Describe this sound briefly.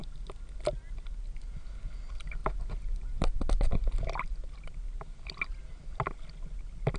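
Muffled water noise heard through a submerged action camera's housing: a steady low rumble with scattered sharp clicks and knocks of water against the case.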